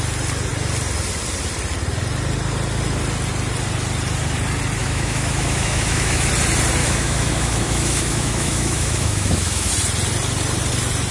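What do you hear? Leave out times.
Bus engine idling steadily, a low hum with a hiss over it.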